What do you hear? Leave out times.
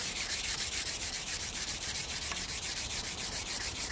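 A hand-held abrasive block is rubbed in quick back-and-forth strokes along a steel knife blade, a steady rasping scrape as the blade is ground by hand.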